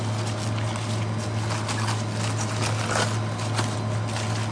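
Crisp napa cabbage leaves being snapped and peeled off the head by gloved hands, heard as faint scattered rustles and snaps over a steady low hum.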